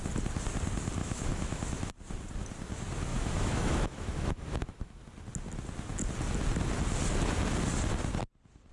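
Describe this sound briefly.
Wind rumble and handling noise on the microphone while walking through forest undergrowth, with a few sharp clicks.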